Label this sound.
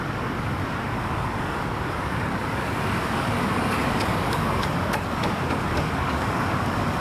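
traffic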